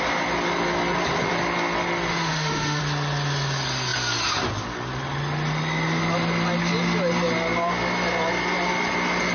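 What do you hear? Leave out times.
Centrifugal electric juicer motor running with a steady whir.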